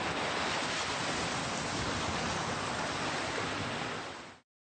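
A steady rushing noise like ocean surf fades in, holds for about four seconds and fades out to silence.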